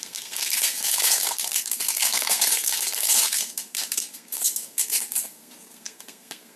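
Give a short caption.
Thin plastic packaging bags crinkling and crackling in irregular bursts as they are handled and opened and a phone case is slid out.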